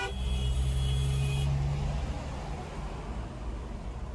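Driving noise inside a diesel Mahindra Thar's cabin: a steady low engine and road rumble. A louder droning hum swells and fades over the first two seconds or so.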